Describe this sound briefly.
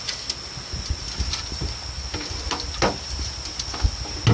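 Scattered light taps and knocks of small turtles' claws and shells against the walls of a plastic tank.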